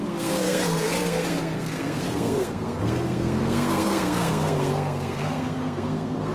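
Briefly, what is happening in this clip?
Winged sprint cars' V8 engines running laps on a dirt track.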